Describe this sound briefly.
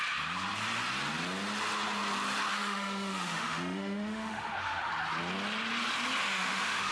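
BMW E36 drifting.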